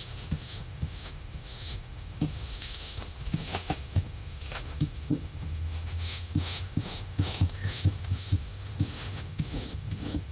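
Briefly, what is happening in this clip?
Bone folder rubbed over a thin Bible page to press down document repair tape: faint scratchy strokes, with small scattered taps and paper rustles.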